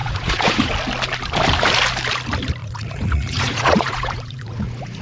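Water splashing and sloshing against a boat's hull as a red grouper flaps at the surface and is grabbed by hand and lifted out, with a steady low hum underneath.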